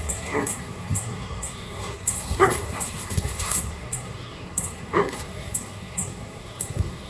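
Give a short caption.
Two dogs at play.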